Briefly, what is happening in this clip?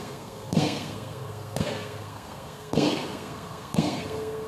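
Fireworks Fiesta 200 g consumer fireworks cake firing shot after shot.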